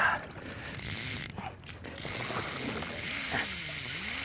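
Fly reel drag buzzing in a steady high whine as a hooked mako shark pulls line off the reel. It starts about a second in, stops briefly, then runs on.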